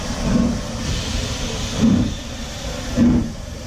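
S&DJR 7F 2-8-0 steam locomotive 53808 starting away with its train: three exhaust chuffs, coming closer together as it gets going, over a steady hiss of escaping steam.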